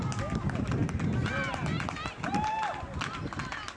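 Several people calling and shouting, with frequent short clicks and knocks among the voices.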